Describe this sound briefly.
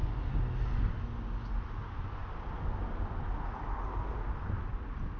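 Road noise from an open-top Smart fortwo cabrio driving in city traffic.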